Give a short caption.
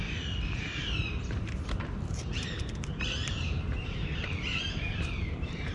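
A flock of small birds chirping and twittering in dense, overlapping calls, over a steady low rumble and a few scattered clicks.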